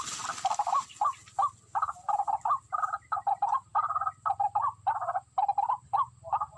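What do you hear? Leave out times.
White-breasted waterhen calling: a long, unbroken series of short repeated notes.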